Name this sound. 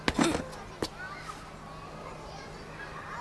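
knocks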